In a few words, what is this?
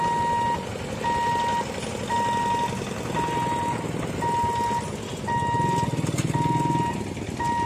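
warning buzzer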